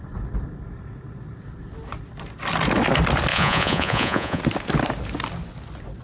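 Flood-washed logs and branches cracking and snapping as a vehicle drags the tangled debris free, a loud burst of crackling starting about a third of the way in and dying away near the end, over a low engine rumble.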